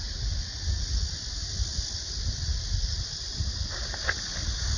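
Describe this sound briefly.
A steady, high chorus of insects in summer vegetation, with a low rumble underneath.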